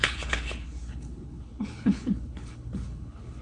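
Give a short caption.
Two Savannah cats scuffling over a plush fish toy on a hardwood floor.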